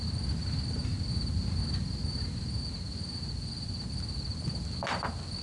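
Crickets chirping in one steady, high, unbroken trill over a faint low hum. Near the end come a few short, sharp knocks.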